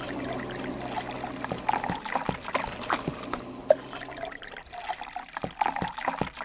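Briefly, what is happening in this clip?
Shallow river water trickling and splashing around toy vehicles standing in it, with many small sharp splashes.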